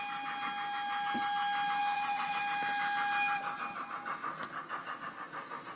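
Sound-fitted OO gauge model steam locomotive blowing a long steam whistle with hiss over steady chuffing; the whistle cuts off about three and a half seconds in, leaving rhythmic chuffing at about four beats a second that fades as the train passes.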